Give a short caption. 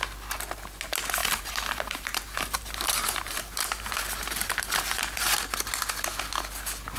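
Baking-paper tulip muffin liner crinkling and crackling as it is peeled away from a baked muffin, a run of quick crisp paper rustles.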